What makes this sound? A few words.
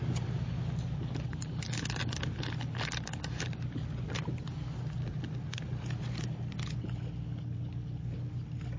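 plastic package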